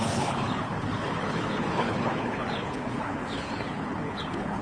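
Steady outdoor background noise with a few faint, short, high chirps in the second half.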